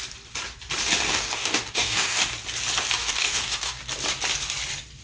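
A wrapper crinkling as a pita sandwich is wrapped in it: a dense run of small crackles that starts about half a second in and stops near the end.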